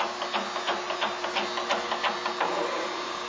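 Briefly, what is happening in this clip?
Chevalier FSG-1228AD automatic surface grinder running its automatic cycle on its power feeds.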